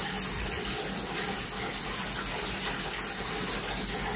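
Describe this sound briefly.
Soft bristle brush sweeping leftover coffee grounds out of a Kinu M47 hand grinder's stainless steel body: faint, irregular swishes over a steady background hiss.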